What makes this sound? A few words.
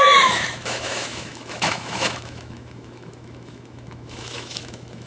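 balloon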